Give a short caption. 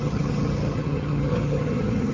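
Heavy diesel engines of an excavator and a Caterpillar D7F bulldozer working under load as the excavator drags the bogged dozer out on a chain, the dozer's tracks helping. Steady engine note with a whine that wavers slightly in pitch, and a few sharp knocks along the way.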